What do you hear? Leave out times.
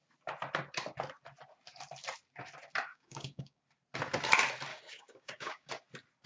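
Hands opening a cardboard hockey-card hobby box and its card pack: irregular rustling, scraping and handling noises.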